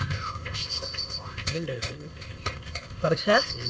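A small bird chirping: two short runs of quick, high notes, about a second in and again near the end.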